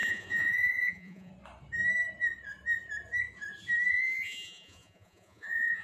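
Cockatiel whistling a tune in long held notes that waver and step around one pitch, breaking off briefly twice.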